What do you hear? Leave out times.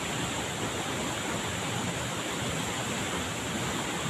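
Waterfall pouring down a rock face into a shallow pool: a steady, even rush of falling and churning water.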